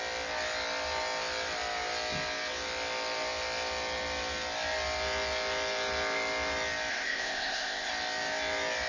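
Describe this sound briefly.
Electric dog grooming clippers running steadily through a Yorkshire Terrier's coat, with an even, pitched motor hum at a constant level.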